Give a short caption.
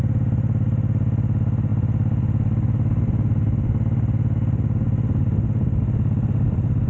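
Suzuki Boulevard M109R's 1783 cc V-twin engine.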